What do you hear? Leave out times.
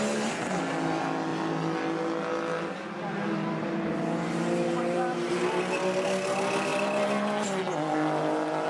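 Engine of a racing car on track, revving hard: its pitch climbs under acceleration and drops back at each gear change.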